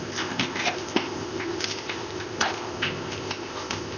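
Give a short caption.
Puppies gnawing on Bully Slices dog chews: faint, irregular clicking and crunching.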